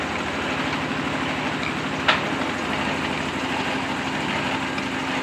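A 24 hp diesel engine running steadily under load, driving a clay extruder's feed roller and gears. A single sharp knock about one and a half seconds in.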